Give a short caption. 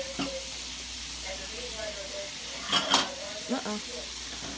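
Pork chops frying in cooking oil, a steady sizzle.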